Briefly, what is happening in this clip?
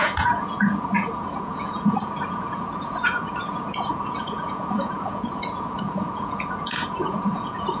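Small plastic Lego pieces clicking and tapping as they are handled and pressed together: faint, scattered sharp clicks.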